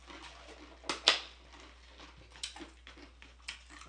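Ice from a drink being chewed and crunched close to the microphone: a handful of sharp crunches, the loudest about a second in.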